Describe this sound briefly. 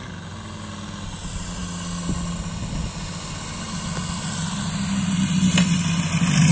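Valach VM 250-R5 five-cylinder four-stroke radial engine of a large RC model plane running at low throttle on approach, growing steadily louder.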